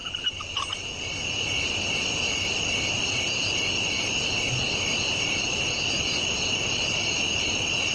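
Crickets chirring steadily at night, a continuous high trill, with a few short clicks in the first second.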